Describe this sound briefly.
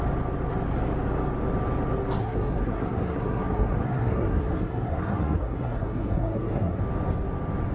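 Narrow-gauge Yokkaichi Asunarou Railway train running, heard from inside the car: a steady low rumble of wheels on the rails with a thin whine over it that comes and goes.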